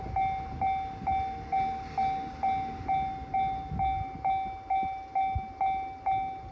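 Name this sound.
crossing bell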